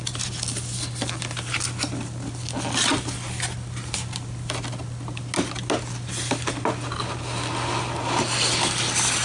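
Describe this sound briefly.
Cardboard box and clear plastic packaging being handled as a model's plastic tray is slid out: scattered taps and clicks, with a stretch of crinkling and rustling plastic, over a steady low hum.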